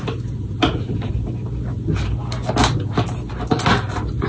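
Cardboard box of paint bottles being handled and slid open: scattered light taps and rustles, with one sharp click a little before the end.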